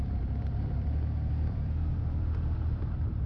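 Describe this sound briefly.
Side-by-side UTV running along a trail at a steady pace: a continuous low engine rumble whose pitch drifts up and down with the throttle, with a few scattered sharp ticks.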